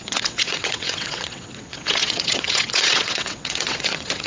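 Clear plastic bag crinkling and crackling in irregular rustles as a bagged wax melt is handled and opened, busiest in the middle and easing off near the end.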